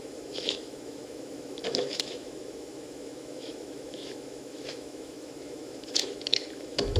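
Pomegranates being cut, pried and torn apart by hand and with knives, close-miked: scattered wet crunches, squelches and clicks of rind and seeds, over a steady hum. A low rumble comes in near the end.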